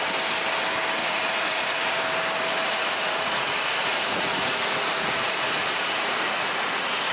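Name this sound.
jet engine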